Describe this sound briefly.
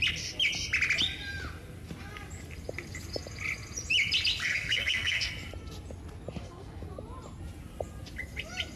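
Birds singing.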